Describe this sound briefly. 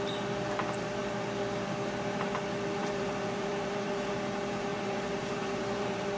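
Steady hum and whirr of a countertop cooking appliance running while it heats squash. A few faint ticks of a metal fork against the cooked squash sound over it.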